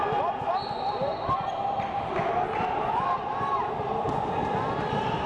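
Indoor handball play: the ball bouncing on the court and sneakers squeaking in short chirps on the floor, over the echoing chatter and shouts of spectators in the gym.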